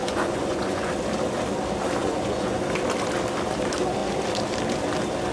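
Koi pond water: a steady watery hiss with scattered small splashes and clicks as the fish crowd and churn at the surface.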